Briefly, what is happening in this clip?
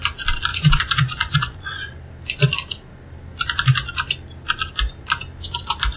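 Computer keyboard typing, keystrokes coming in quick runs with short pauses between them.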